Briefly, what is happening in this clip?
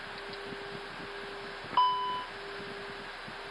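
Airbus A320 flight deck noise in flight.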